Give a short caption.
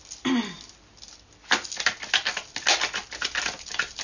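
A deck of tarot cards being shuffled by hand: a run of soft riffling and clicking, with a few sharper taps.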